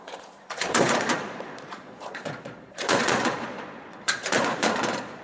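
A locked door being shaken and banged on in three bursts of rattling knocks, about half a second in, past the middle, and near the end; it does not open.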